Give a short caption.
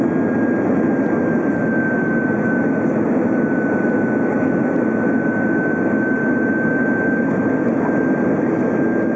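Airbus A330's jet engines in flight, heard inside the passenger cabin.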